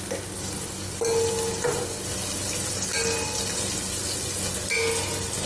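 Sliced onions sizzling as they fry in hot oil in a metal pot, stirred with a metal spoon that scrapes and clinks against the pot about four times.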